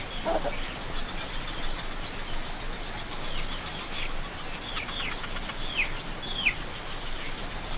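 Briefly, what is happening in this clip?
Village farmyard ambience.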